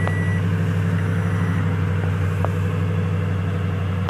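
Toyota Tundra's 5.7-litre V8 idling in Park, heard inside the cab as a steady low hum. A high dashboard chime beeps once at the start and again, fainter, a second later. A few light clicks follow, the sharpest just before the end.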